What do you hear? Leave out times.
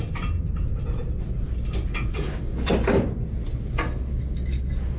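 Hand tools and small metal parts clinking and rattling in several bursts of clicks and scrapes, over a steady low hum.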